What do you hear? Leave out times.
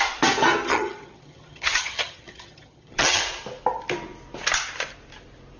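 Toy AK-47 rifle.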